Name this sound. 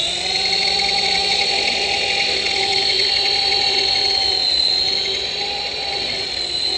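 RC helicopter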